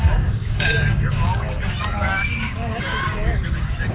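Indistinct voices of players and spectators calling out across a youth baseball field, over a steady low rumble, with one short sharp click about one and a half seconds in.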